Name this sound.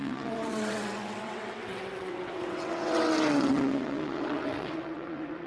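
race car engine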